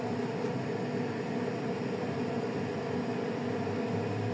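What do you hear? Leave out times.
Steady mechanical drone of a purse seiner's engine and net-hauling gear running while the net is hauled aboard.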